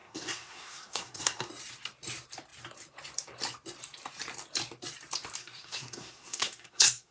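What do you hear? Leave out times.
Slime being pressed, stretched and torn by hand.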